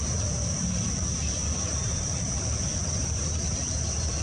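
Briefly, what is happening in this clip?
Insects, such as crickets or cicadas, give a steady, unbroken high-pitched drone, over a low background rumble.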